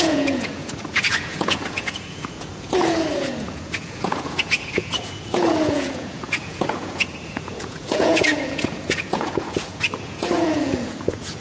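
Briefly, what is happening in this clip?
Tennis rally on a hard court: sharp racket strikes on the ball and ball bounces.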